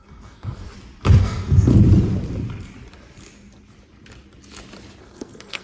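Dancers dropping onto a hardwood studio floor: two heavy thuds, about a second and two seconds in, followed by faint taps and scuffs of feet and bodies on the boards.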